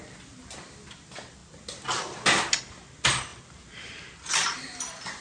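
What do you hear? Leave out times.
Irregular knocks and clatters of tools and engine parts being handled in a garage workshop.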